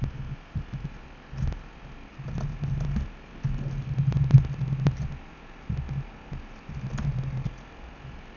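Typing on a computer keyboard: irregular keystrokes in short runs, heard as soft clicks over dull low thuds.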